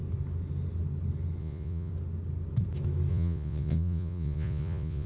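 Steady low background hum, with a sharp click about three seconds in and a fainter click about a second later.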